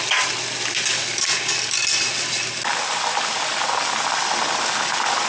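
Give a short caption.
Kitchen handling sounds.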